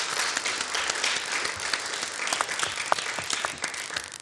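Audience of conference delegates applauding, many hands clapping at once, the clapping slowly dying away toward the end.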